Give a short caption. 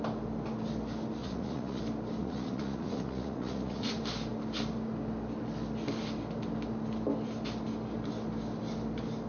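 Paintbrush stroking on a canvas panel: quick, scratchy strokes that come in clusters, over a steady low hum.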